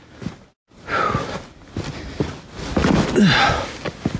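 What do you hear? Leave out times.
A man breathing out heavily in three sighing exhales, each a noisy breath with a voiced tone that falls in pitch.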